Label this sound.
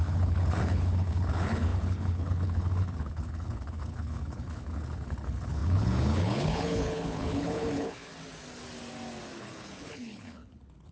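race car engine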